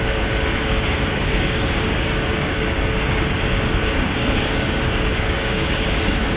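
Steady rumble and hiss of railway-yard background noise with a constant hum running through it, unchanging throughout.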